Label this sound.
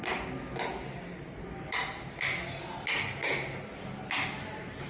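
knocks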